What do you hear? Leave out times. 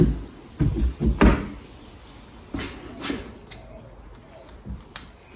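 Aluminium two-stroke cylinder being handled and slid down over its studs onto the crankcase: a run of metal clicks and knocks.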